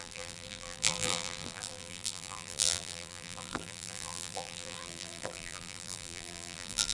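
Kitchen clatter: scattered knocks of dishes and utensils over steady background noise, with a knife cutting fried breaded chicken on a metal tray near the end.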